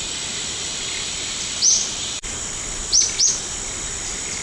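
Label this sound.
bird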